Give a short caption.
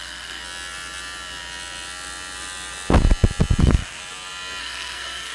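Small handheld power tool switched on and running at a steady pitch while trimming the overhanging fiberglass cloth from the edge of an epoxy-coated wooden paddle blade.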